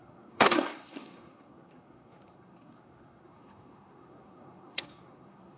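A single shot from a Ruger P95 9mm pistol: a loud, sharp crack with a short echo trailing off, the shot that knocks a coffee mug off its crate and breaks it open. About four seconds later comes a second, shorter and quieter crack.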